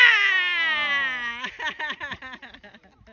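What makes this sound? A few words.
human voice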